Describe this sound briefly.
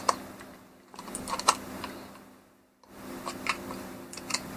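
Scattered small plastic clicks and taps as a clear gimbal protector is fitted by hand over a DJI Mavic Pro drone's camera.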